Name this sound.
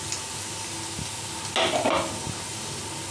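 frying spices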